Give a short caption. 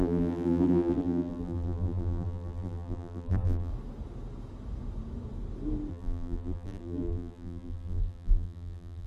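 Lamborghini Huracan Spyder's V10 engine heard from the open-top cabin.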